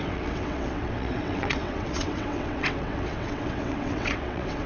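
Thin Bible pages being turned by hand: a few short, crisp paper rustles at irregular intervals over a steady low hum.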